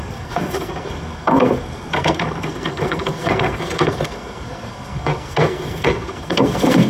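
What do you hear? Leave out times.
Plastic wrapping being pulled off thin wooden panels, with crinkling and scattered sharp knocks and clatters as the light wooden panels are handled and set down on a plastic table.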